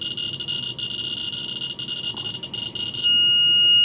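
Ludlum 177 Geiger counter's speaker crackling with a rapid stream of detection clicks from a depression glass sample on its pancake probe, at about 2,000 counts a minute. About three seconds in, its rate alarm trips and sounds a loud, steady, high-pitched tone, because the count rate is now above the lowered alarm setpoint.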